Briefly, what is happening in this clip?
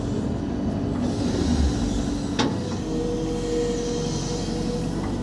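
Hitachi EX120-1 excavator heard from inside its cab, its diesel engine working steadily under load as the bucket digs and dumps mud. A few sharp clanks from the bucket and arm stand out over the engine.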